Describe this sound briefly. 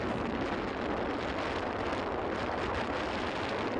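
Steady wind rushing over the microphone of a phone carried on a moving vehicle, with road and engine noise underneath.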